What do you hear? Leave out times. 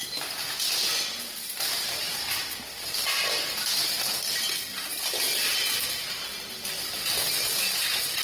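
Steel swords and plate armour clanking as two armoured fighters spar. Sharp metallic clashes come at irregular intervals, with some strikes bunched together.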